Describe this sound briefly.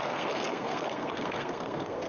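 Steady rush of a flowing stream.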